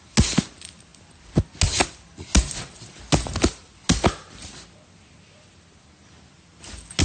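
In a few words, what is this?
thumps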